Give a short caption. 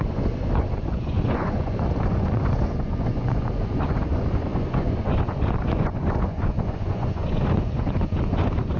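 Heavy wind buffeting the microphone.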